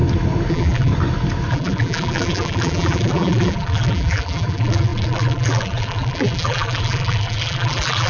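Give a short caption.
Green radiator coolant pouring and dripping from the Yamaha NMAX's tipped-over plastic coolant reservoir into a plastic basin, faint.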